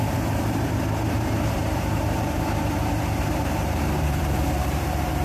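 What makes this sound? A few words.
tractor engine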